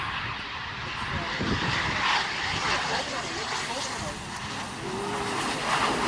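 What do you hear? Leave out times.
A twin-engine business jet landing, with wind buffeting the microphone as it comes in on approach with a faint engine whine.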